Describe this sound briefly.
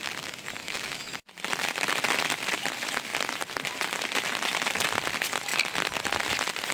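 Rain falling, a dense crackling patter of drops hitting a surface.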